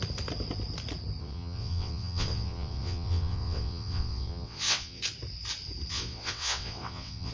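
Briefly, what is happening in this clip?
Wood fire crackling, with irregular sharp pops scattered through it.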